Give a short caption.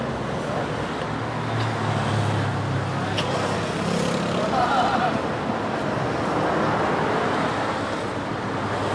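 City street ambience.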